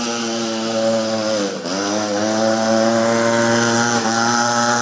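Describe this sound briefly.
Small youth ATV engine running as it is ridden, its pitch rising and falling with the throttle and dropping off briefly a few times as the rider eases off.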